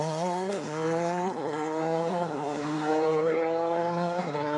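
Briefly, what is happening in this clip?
Rally cars driven flat out on a tarmac stage, their engines revving hard; the engine note climbs steeply in pitch as a car accelerates away. The sound changes abruptly a few times as one car gives way to another.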